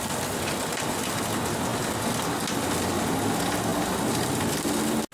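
Cowboy-cut ribeye sizzling on a hot gas grill, a steady hiss of searing meat and flaring fat with a couple of sharp pops. The sound breaks off for an instant near the end.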